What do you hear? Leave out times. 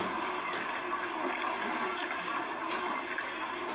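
A home video played back over a room speaker: a small child chewing with the lips apart, with wet smacking clicks and quiet voices in the background. Smacking of this kind is the sign of open-mouth chewing, which the dentist counts as an abnormal eating habit.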